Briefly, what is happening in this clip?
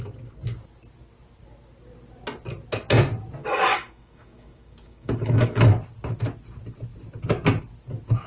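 Irregular clicks, knocks and scrapes from a Dell Wyse 5060 thin client being reassembled by hand, its parts pressed into place and screws driven into the case with a screwdriver.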